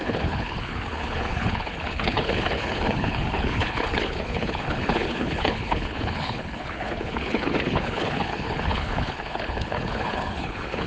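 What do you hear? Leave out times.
Mountain bike riding fast down a rough, loose dirt trail: a steady rush of wind on the camera microphone mixed with the rattle and crunch of tyres, suspension and frame over rocks and loose dirt.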